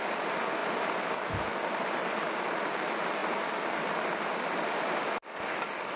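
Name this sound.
rain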